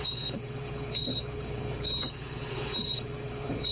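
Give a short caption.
Hospital bedside patient monitor beeping with the heartbeat.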